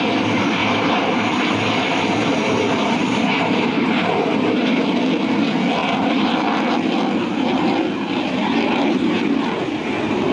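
Jet noise from a single-engine F-16 Fighting Falcon in a display pass overhead: a loud, steady rush that dips slightly twice in the second half.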